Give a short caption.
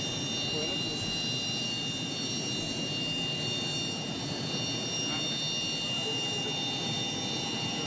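A parked jet airliner's turbines running with a steady high whine over a low rumble, with indistinct voices of people talking nearby.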